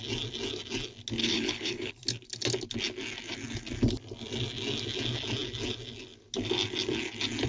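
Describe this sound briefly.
Drill press running, a small twist bit boring into boxwood, in several stretches broken by short stops.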